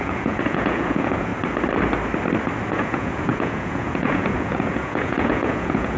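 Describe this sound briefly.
Fireworks display.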